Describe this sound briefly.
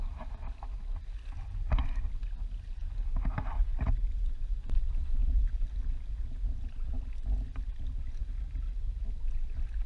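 Inflatable kayak being paddled, heard muffled through a GoPro's waterproof case: a steady dull low rumble, with a few knocks.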